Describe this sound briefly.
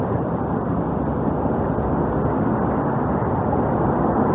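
Steady city street noise, a continuous even rumble of traffic with no single sound standing out.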